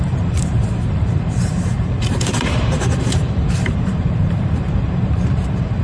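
A single sharp click about two and a half seconds in as the pen is taken up, then faint scratching of a pen writing on a yellow legal pad, over a steady low hum.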